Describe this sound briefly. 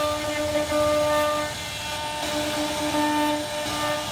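CNC router spindle whining at a steady high pitch while its bit carves a relief pattern into a wooden panel.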